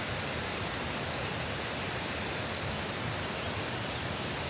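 Steady rush of water pouring through a dam's open release gates and churning into spray, as the reservoir discharges water to ease its pressure.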